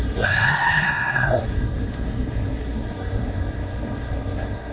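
A cat meowing once near the start, one long call that rises and then slowly falls, over a steady low hum.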